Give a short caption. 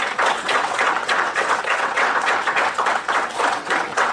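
Audience applauding, many hands clapping together; the clapping grows more uneven.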